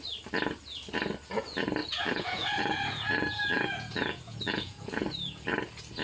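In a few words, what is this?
pig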